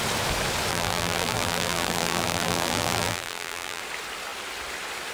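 Shallow stream water rushing and splashing over stones, a steady noise that drops suddenly to a much quieter hiss about three seconds in.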